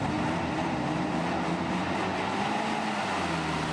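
Toyota Land Cruiser off-road truck's engine running under load as it crawls through mud, its pitch slowly dropping.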